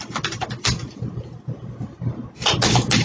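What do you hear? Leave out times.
Deck of oracle cards being shuffled by hand.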